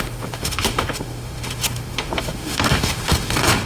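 Light rustling and crinkling of a folded paper instruction sheet being handled and unfolded, with a few soft ticks and taps; the handling is heaviest about three seconds in.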